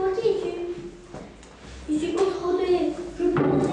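A child's voice speaking in short phrases, with one sharp knock about three seconds in.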